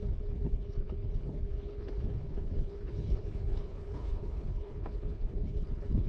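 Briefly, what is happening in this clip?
Wind buffeting the microphone and low road rumble from a camera mounted on a moving bike, with a steady hum and scattered small rattles and clicks from bumps in the road.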